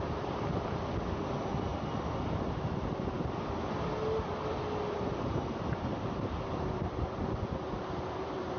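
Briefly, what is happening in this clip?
Steady engine, tyre and wind noise heard from inside a moving vehicle's cab at highway speed.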